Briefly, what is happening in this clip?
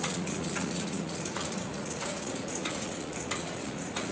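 Plastic-bag printing machinery running.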